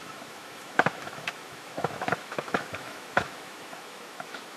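About a dozen light clicks and knocks at irregular intervals, sharp and short, with no steady sound between them.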